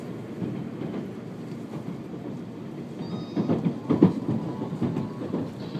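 Running noise of an N700 series Shinkansen heard inside the passenger cabin: a steady low rumble that grows louder about three and a half seconds in.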